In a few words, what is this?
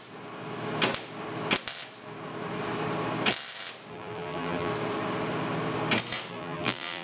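welder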